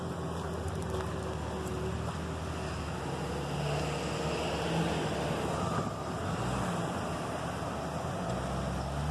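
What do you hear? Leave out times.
A 2005 Chrysler Town & Country minivan's 3.8-litre V6 running as the van moves about a gravel lot.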